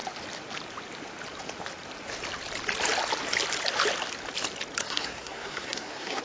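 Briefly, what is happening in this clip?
Small waves lapping against stones at the lake's edge.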